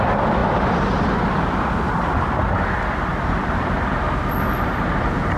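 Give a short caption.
Road vehicle noise.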